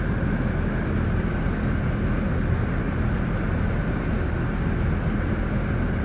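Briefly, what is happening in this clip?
A steady mechanical drone with a low hum and a faint high-pitched whine, unchanging throughout.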